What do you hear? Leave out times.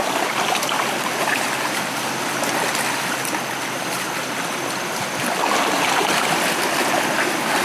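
Shallow water running over rocks, a steady rushing noise that swells at times.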